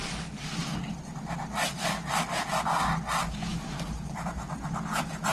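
Coloured pencil scratching across drawing paper in a run of short, faint strokes as lines are drawn.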